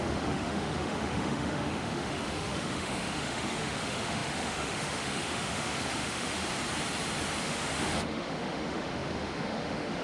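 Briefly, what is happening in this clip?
Steady rush of a shallow rocky river running over stones and boulders.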